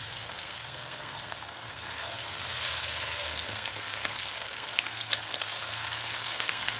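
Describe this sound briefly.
Battered chicken pakoras deep-frying in hot oil.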